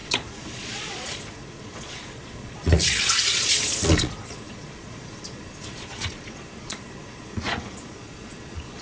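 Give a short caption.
Kitchen tap running briefly into a stainless steel sink.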